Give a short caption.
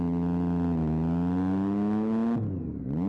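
Triumph Street Triple 675's inline-three engine running with no exhaust fitted, under way.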